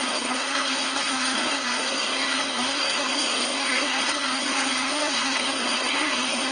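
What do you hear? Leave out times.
Electric motor of an old Mueller spin dryer running with the drum spinning, a steady, even whir. The motor is being tested on a capacitor wired straight to the mains.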